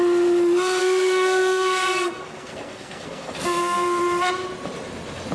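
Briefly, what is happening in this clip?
Narrow-gauge steam locomotive 83-180 giving two blasts on its steam whistle as it passes.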